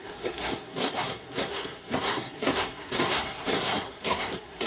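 Kitchen knife chopping fresh dill on a cutting board: a steady run of quick chops, about three a second.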